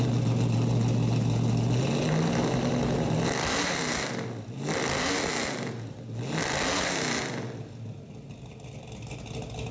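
1970 Ford Mustang Mach 1's V8 running through its dual exhaust. It is first held at a steady fast idle, then stepped up in speed, then blipped about three times, the pitch rising and falling each time. Near the end it drops back to a quieter idle.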